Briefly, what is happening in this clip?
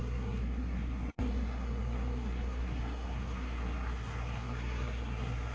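Tadano GR300XL-1 crane's Cummins QSB5.9 turbocharged diesel engine running steadily.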